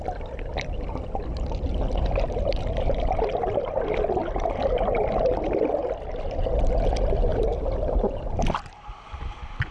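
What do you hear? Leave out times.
Muffled splashing and gurgling of pool water heard from a camera under the surface as a swimmer swims freestyle past.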